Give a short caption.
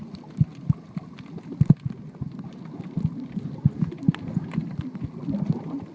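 Underwater sound picked up by a submerged camera: a muffled low rumble of moving water with frequent sharp clicks and crackles.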